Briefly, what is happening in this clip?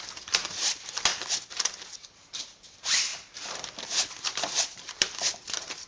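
Fabric vertical-blind vanes being hooked one after another onto the plastic carrier hooks of the blind's headrail: a long run of irregular clicks and rattles, with some rustle of the vane fabric.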